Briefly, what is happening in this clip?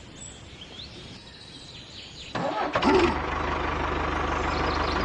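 Birds chirping.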